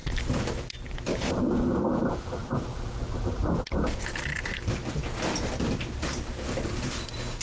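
A cardboard box being opened: a box cutter slitting the packing tape along the seam, with irregular scraping, clicks and rustling of the cardboard.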